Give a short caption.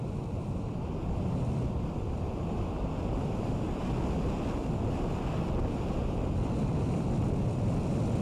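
Wind buffeting the microphone of a camera on a snowboarder riding downhill, mixed with the hiss of the snowboard sliding over packed snow.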